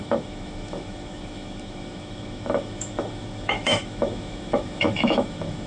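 Steel fork and knife clinking and tapping against a ceramic plate while a baked sweet potato is pried open. Two light taps at the start, then a string of sharper clinks, the loudest about four seconds in and a quick cluster near the end.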